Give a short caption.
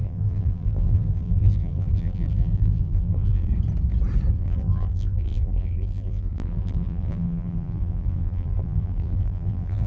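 In-cabin drone of a 1939 Graham sharknose sedan on the move: low engine and road rumble.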